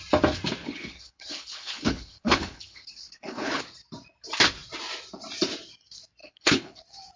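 Handling noise from a cardboard parts box and its packaging on a desk: irregular rustles, scrapes and knocks as the box is picked up, marked with a pen and its lid opened.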